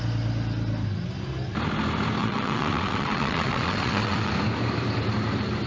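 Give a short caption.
Classic truck engine running steadily as the truck moves along.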